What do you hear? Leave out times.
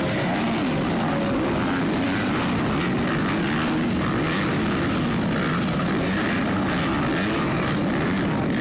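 Several motocross dirt bikes racing, their engines revving up and down in overlapping rises and falls of pitch.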